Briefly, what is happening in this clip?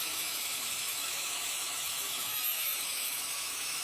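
Angle grinder's abrasive disc grinding down the weld bead on a repaired steel worm shaft.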